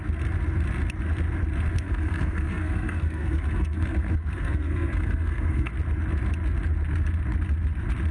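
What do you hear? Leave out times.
Loud, steady rumble of road vibration and wind picked up by a seat-post-mounted GoPro Hero 2 on a moving bicycle, with street traffic mixed in.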